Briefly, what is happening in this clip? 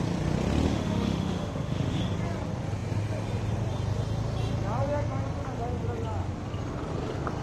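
Street traffic: engines of auto-rickshaws, scooters and cars running close by.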